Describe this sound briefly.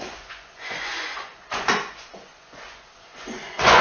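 Kitchen drawers and cupboard doors being handled: a few scattered knocks and a rattle.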